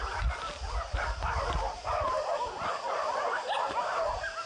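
Many dogs barking and yelping at once, overlapping calls from a pack at some distance, with a few low thuds in the first two seconds.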